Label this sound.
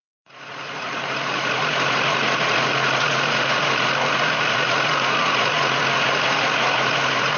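engine idling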